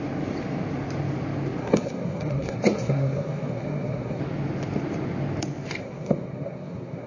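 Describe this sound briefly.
Cardboard grease-gun box being handled and turned over, giving scattered taps and knocks.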